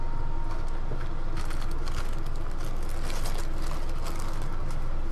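Thin clear plastic kit bag crinkling as it is handled, an irregular crackle that thickens about one and a half seconds in and eases off near the end.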